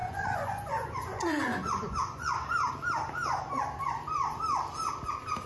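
Three-week-old Labrador puppy whimpering: a steady run of short, high, falling cries, about three a second, starting about one and a half seconds in.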